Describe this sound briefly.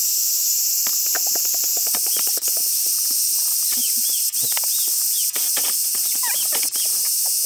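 Outdoor ambience of small birds chirping in short high calls over a steady high hiss, with light rustling and ticking from a Shiba Inu puppy stepping through dry grass.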